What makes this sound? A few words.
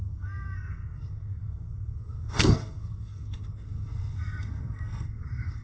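bird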